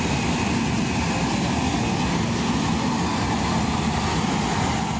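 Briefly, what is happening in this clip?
Steady loud roar of aircraft jet engines across an airport apron.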